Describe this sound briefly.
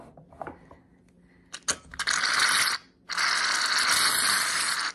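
Aerosol cans of shaving cream spraying foam into a jar.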